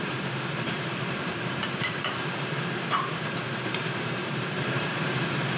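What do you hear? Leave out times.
Cooking utensils at work: a spatula stirring and knocking in a frying pan of vegetables.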